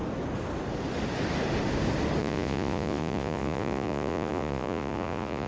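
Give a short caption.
Ocean surf washing onto a beach.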